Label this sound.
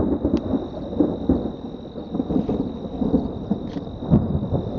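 thunder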